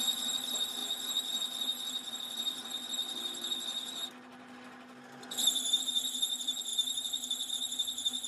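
Metal lathe cutting an internal thread in a truck wheel hub bore: the threading tool gives a loud, high, steady squeal during a cutting pass of about four seconds, stops briefly, then squeals again on the next pass. The lathe's running motor hums underneath.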